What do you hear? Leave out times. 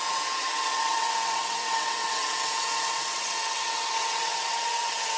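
Electric chainsaw on a Logosol chainsaw-mill carriage ripping lengthwise through a log. The motor gives a steady high whine under load, dipping slightly in pitch now and then.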